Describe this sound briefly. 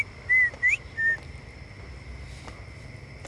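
Someone whistling four short, quick notes that slide upward, like a signal call. Behind it runs a steady high drone of night insects.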